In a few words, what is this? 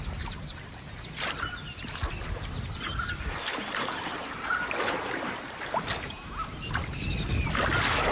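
crocodile splashing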